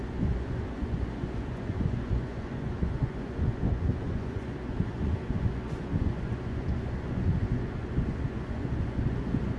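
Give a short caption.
Steady background noise: a hiss with an uneven low rumble and a faint steady hum.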